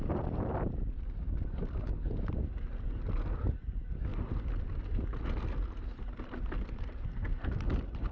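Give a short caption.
Mountain bike riding fast down a dirt trail: heavy wind buffeting on the GoPro's microphone over the rumble of the tyres, with frequent clicks and rattles from the bike over the rough ground.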